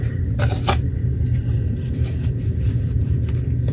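Pokémon trading cards being handled and slid against one another: short soft flicks and rustles of card stock, the sharpest at the start and about a second in, over a steady low hum.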